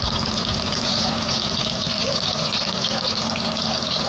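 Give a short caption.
Chapli kababs sizzling as they shallow-fry in hot oil in a pan.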